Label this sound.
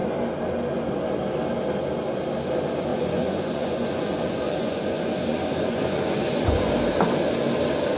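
gas burner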